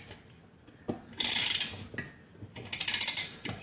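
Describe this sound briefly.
Torque wrench ratcheting on the cylinder head nuts as they are tightened in stages up to 18 ft-lb.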